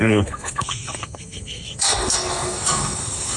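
A chicken gives a short squawk near the start, then a sudden clatter a little over one and a half seconds in, followed by steady scuffling and rustling.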